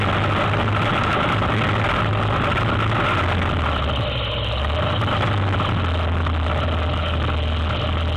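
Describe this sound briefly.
Yamaha Big Bear 400 ATV's single-cylinder four-stroke engine running steadily at low speed as the quad wades through a rocky stream, with water churning around it.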